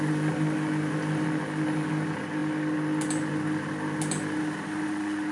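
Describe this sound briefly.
Two HO-scale Proto 2000 model diesel locomotives, their cracked gears replaced, running together on track: a faint steady hum from the drives.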